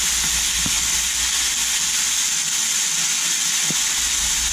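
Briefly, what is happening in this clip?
Ground beef, still partly frozen, sizzling steadily as it fries in a saucepan, while a plastic spatula stirs and breaks it up with a few light knocks against the pan.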